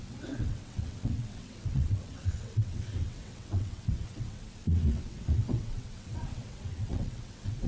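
Footsteps on a stage floor picked up by the stage microphones: irregular dull thuds, about one or two a second, over a faint steady hum.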